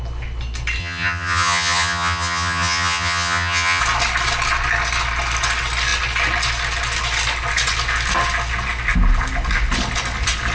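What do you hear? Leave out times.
Scattered knocks and taps of handling at the pan.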